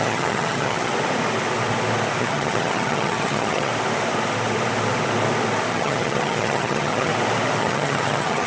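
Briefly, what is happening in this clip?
Steady rushing of aquarium water, the constant flow and bubbling of a tank's filter or aeration, unchanging throughout.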